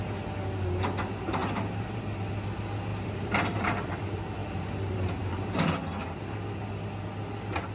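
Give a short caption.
A heavy-machinery engine running steadily with a low, even hum.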